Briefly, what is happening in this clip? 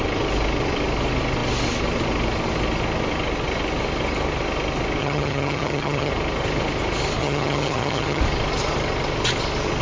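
Scania CN270UB city bus engine idling at a stop, heard from inside the passenger cabin, with a few short knocks and clicks.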